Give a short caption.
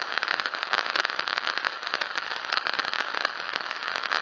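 Steady, dense crackling over a soft hiss, like the surface noise of an old record.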